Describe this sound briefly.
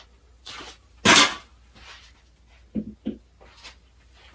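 Sporadic kitchen handling noises.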